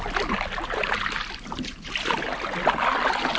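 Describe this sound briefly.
Kayak paddle dipping and pulling through the water, with small splashes and trickling of water off the blade and along the hull.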